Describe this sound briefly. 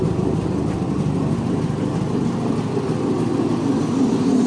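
1984 Range Rover's V8 petrol engine running steadily, having just been started for the first time in four years.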